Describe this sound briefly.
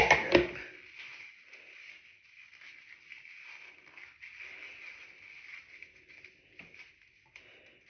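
Shampoo-lathered wet hair being finger-detangled: soft squishing and crackling handling noises over a steady hiss.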